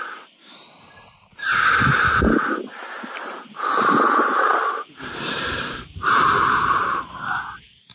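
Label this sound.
breathing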